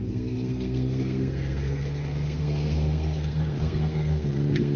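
A motor vehicle's engine running with a low, steady hum that grows steadily louder, its pitch starting to waver near the end.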